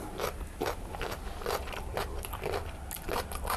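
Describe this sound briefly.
Close-miked chewing and crunching: a person eating by hand, with crisp wet bites of raw cucumber and okra among mouthfuls of rice and pork curry.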